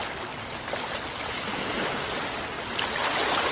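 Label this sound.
ocean waves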